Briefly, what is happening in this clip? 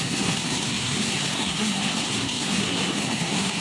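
Twin radial engines of a B-25 Mitchell bomber running steadily at low taxi power as it rolls past, a constant loud engine drone with no change in pitch.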